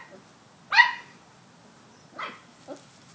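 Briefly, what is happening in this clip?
Young English springer spaniel barking at a cat in a string of short, high-pitched yaps.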